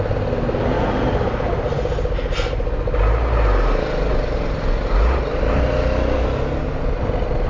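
BMW G310GS single-cylinder motorcycle engine running at low speed in slow traffic beside idling trucks and cars, with a steady low rumble. A short hiss about two and a half seconds in.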